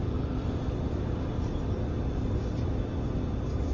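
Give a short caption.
Steady low background rumble of room noise with no speech, broken by a few faint soft ticks.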